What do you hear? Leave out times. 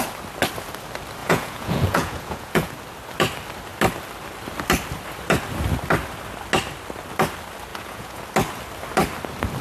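Dry wood being chopped by hand with a blade.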